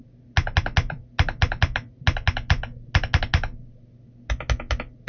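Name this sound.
mechanical keyboard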